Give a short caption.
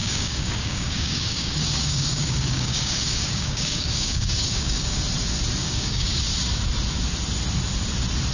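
Aerosol spray paint can spraying black outline paint onto a concrete wall.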